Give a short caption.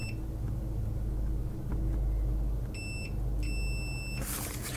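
Multimeter continuity tester beeping as its probes touch the tracks of a keyboard membrane: four short beeps in two pairs, the last held a little longer, each the sign of a closed circuit between the probed points.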